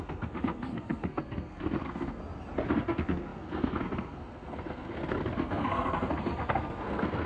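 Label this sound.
fireworks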